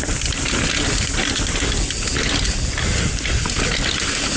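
Mountain bike riding fast down a dirt trail, heard from a camera mounted on the rider or bike: tyres rolling over loamy dirt and pine needles, with a steady low rumble and frequent clicks and knocks as the bike goes over roots and bumps.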